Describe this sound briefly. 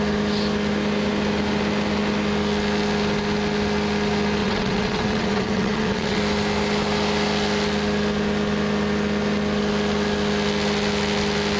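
Small aircraft engine running at a steady, unchanging cruise throttle, heard from on board.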